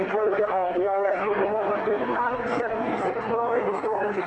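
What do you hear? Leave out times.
Indistinct voices with no words made out, over a steady rushing background noise.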